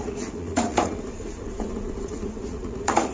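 Wooden spatula stirring and scraping a thick coconut and milk-powder mixture in a nonstick pan, with a few sharp knocks of the spatula against the pan, once about a second in and again just past three seconds.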